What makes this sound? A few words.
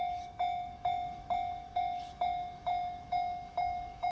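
level crossing bell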